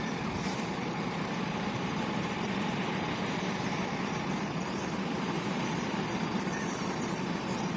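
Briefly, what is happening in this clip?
Heavy truck engine running steadily, driving the truck-mounted hydraulic knuckle-boom crane as it lifts a portable cabin.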